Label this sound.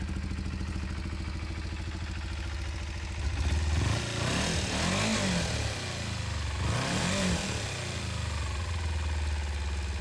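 motorcycle engine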